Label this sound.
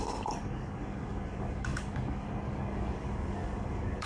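drinking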